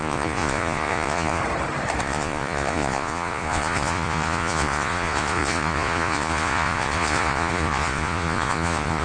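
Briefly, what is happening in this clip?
Miniature steam train heard from a passenger carriage while it runs along the track: a steady running noise of the wheels on the rails and the locomotive working, with many small clicks throughout.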